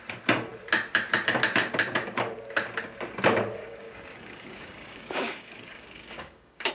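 Rapid run of sharp clicks, about four or five a second, as an e-bike's rear trigger shifter is thumbed through several gears up to the highest gear, the derailleur moving the chain across the cassette while the rear wheel spins in a stand.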